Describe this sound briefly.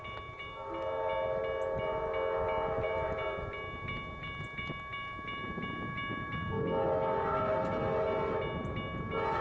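Amtrak GE P42DC passenger locomotive's air horn blowing about six blasts for a level crossing, most of them long, over the steady ringing of the crossing bell.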